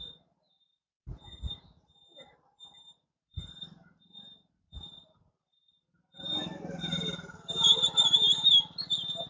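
A motorcycle's engine running as it rides through the curves of a two-wheeler test track, coming in as short bursts and then running steadily and loudest in the last three seconds. A high, thin chirp repeats over it, about two a second, and is loudest near the end.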